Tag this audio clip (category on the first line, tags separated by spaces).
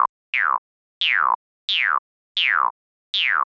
Sound effects > Animals
Baby-Crocodile Crocodile soundeffect